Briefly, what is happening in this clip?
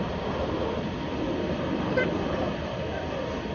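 Steady whooshing rush of the electric blower that keeps an inflatable bounce house inflated.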